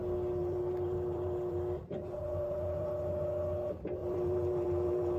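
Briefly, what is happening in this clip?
Electrolux LAC17 top-loading washing machine's drive motor running under load with a steady hum and a whine.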